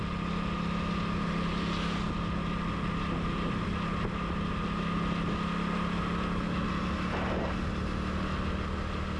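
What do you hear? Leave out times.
A vehicle's engine running at a steady cruising speed, a constant drone with a steady higher whine above it, with wind buffeting the microphone.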